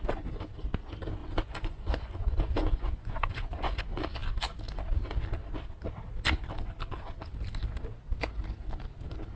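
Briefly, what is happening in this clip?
Close-miked chewing and crunching of crispy fried catfish and raw lettuce, a dense run of crisp crackles and bites.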